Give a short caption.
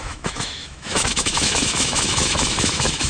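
Close rustling and crunching handling noise: a puffy jacket brushing against the microphone and gravel shifting underfoot, with scattered clicks.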